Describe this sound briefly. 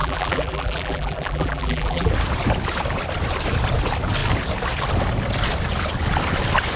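Wind rushing over the microphone on a kayak at sea, with water splashing against the hull.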